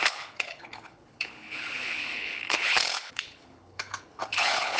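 Cordless drill-driver running motor mount bolts into the engine block in short stop-start bursts. The motor whine dips in pitch as a bolt draws tight, and there are a few sharp clicks between runs.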